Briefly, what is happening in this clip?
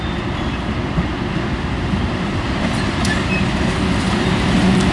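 Soviet VL10 eight-axle DC electric locomotive approaching with a freight train: a steady low hum over the rumble of wheels on rail, growing louder as it nears.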